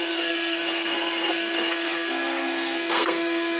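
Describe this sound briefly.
Tormach 1100MX CNC mill running a program, its spindle giving a steady whine while milling an aluminum part.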